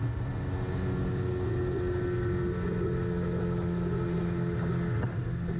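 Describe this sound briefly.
Outboard motor running flat out, pushing a small skiff over the lake, a steady drone with wind buffeting the microphone and water rushing past the hull. The engine note shifts as the boat turns, a higher tone riding over it through most of the run.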